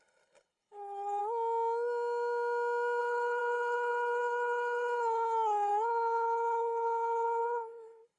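A high voice holding one long sung or hummed note, with a slight step up in pitch soon after it starts and a brief dip a little past the middle. It fades out about a second before the end.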